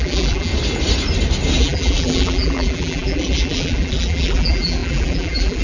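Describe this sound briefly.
Freight train of coal gondola cars rolling past: a steady low rumble of wheels on rail, with faint short wheel squeals and occasional clicks.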